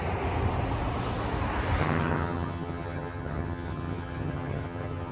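Aircraft tow tractor's engine running with a steady low hum as it pulls a Boeing 747 out of the hangar. A hiss swells and fades about one and a half seconds in, and there is a single click near the end.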